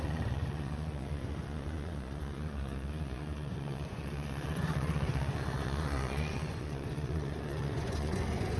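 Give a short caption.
Motorcycle and scooter engines running on a street, as a scooter pulls away and motorbike traffic passes.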